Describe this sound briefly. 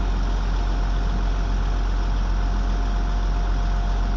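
Arriva Trains Wales Class 175 diesel multiple unit running beside the platform, its diesel engines giving a loud, steady rumble with a constant hum.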